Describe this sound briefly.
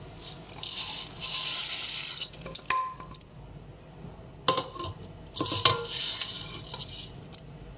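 Flattened rice (aval) being tipped into a steel pot of boiling water: two spells of hissing rush as it goes in, and several sharp metallic clinks with a short ring against the steel pot.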